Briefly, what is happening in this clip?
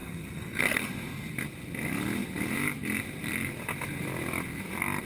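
Racing quad (ATV) engines revving up and down as the quads churn through a mud pit, with the voices of a watching crowd around them.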